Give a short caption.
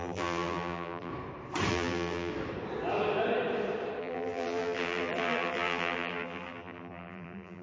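Badminton racquets striking a shuttlecock during a rally.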